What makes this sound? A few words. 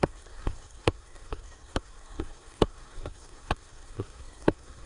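clicks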